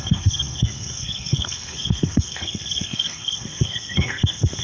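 Insects chirping steadily in quick regular pulses, under irregular low thumps and knocks as the hooped duari net trap is handled and shaken out. A short bird chirp about four seconds in.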